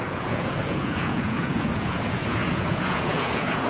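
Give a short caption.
MiG-15 UTI jet trainer's turbojet at takeoff power.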